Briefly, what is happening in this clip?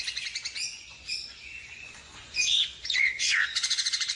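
Common myna calling: a varied string of chattering notes, squawks and rapid clicking rattles in bursts with short pauses between them.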